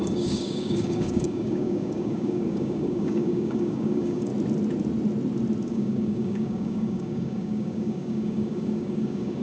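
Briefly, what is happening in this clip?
Steady in-cabin engine and road hum of a Subaru Legacy driving in city traffic.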